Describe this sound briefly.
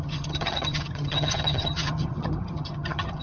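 Irregular metal clicks, taps and scrapes, some ringing briefly, as the case halves of an air-cooled Volkswagen engine are worked apart with a case splitter and by hand.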